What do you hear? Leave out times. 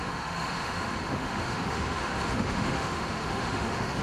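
Diesel engines of a 'Red Hen' railcar idling steadily at a standstill.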